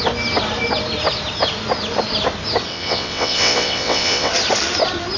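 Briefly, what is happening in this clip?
A hen clucking softly while her chicks peep, a steady stream of short, high, falling cheeps.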